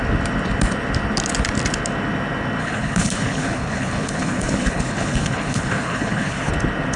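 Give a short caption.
Computer keyboard typing.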